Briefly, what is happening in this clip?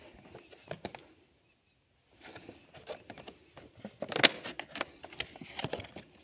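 Cardboard toy box being handled and opened by hand: irregular rustling, scraping and tapping of cardboard and plastic packaging.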